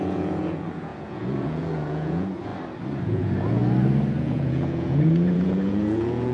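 Two off-road rally 4x4s revving hard and accelerating away from a start line, the engine pitch climbing and then dropping back several times as they shift gears.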